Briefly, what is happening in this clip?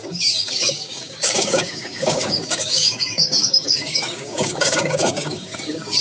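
Small caged songbirds chirping and twittering over one another, high-pitched, with many short clicks and rustles from birds moving about in wooden-and-wire cages.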